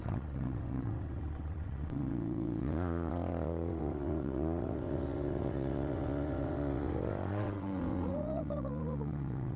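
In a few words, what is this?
motorcycle engine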